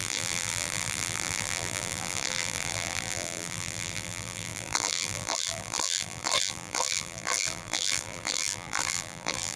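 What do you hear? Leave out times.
Egg masala curry frying in a metal wok, with a soft sizzle and an occasional tap of the spatula.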